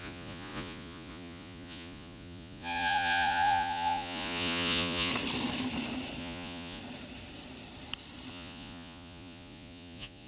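A mountain bike passing close on a dirt trail: a sudden, loud, steady squeal from its brakes for about a second and a half, then the rush of knobby tyres on dirt that fades as the bike rides away. Two sharp clicks come later.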